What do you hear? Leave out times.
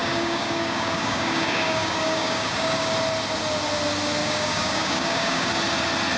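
Excavator's diesel engine running steadily under work with a droning, whining tone.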